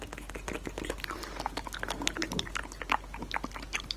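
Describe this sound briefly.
ASMR mouth sounds: soft, quick, irregular wet clicks and smacks made close to the microphone.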